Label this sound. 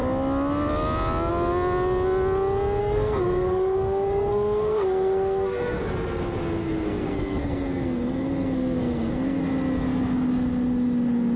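motorcycle engine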